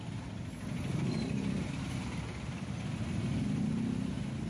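Motor vehicle engines running close by in street traffic: a steady low engine drone that swells a little about a second in and again near the end.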